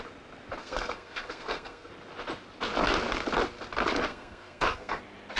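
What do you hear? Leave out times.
A shop's glass door being opened and let swing shut, with footsteps.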